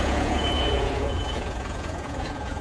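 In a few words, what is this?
reversing alarm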